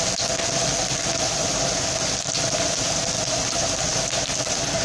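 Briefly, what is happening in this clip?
Egg-battered huazontle patties sizzling in hot vegetable oil in a nonstick skillet, with scattered pops.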